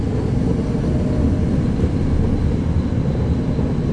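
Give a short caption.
A NABI transit bus's Caterpillar C13 ACERT inline-six diesel engine running steadily, heard from the rear seats inside the bus, a continuous low drone.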